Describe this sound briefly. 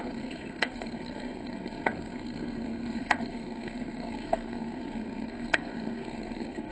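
Bicycle rolling along a wooden boardwalk.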